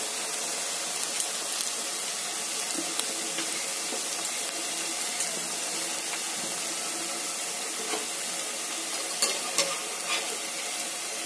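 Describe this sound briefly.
Cabbage pakoras sizzling steadily as they deep-fry in hot oil in a wok.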